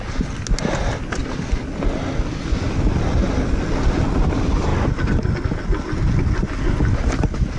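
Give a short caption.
Wind buffeting the action camera's microphone over the rolling noise of mountain bike tyres on a dirt trail, with frequent clicks and rattles from the bike as it rides over bumps.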